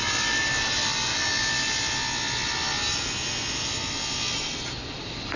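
Craftsman table saw running and ripping a board, with a vacuum drawing the sawdust out from under the saw through the dust collector: a steady whir that drops away sharply near the end.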